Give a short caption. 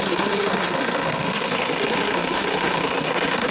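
Frontier OS23 portable band sawmill running on its small engine.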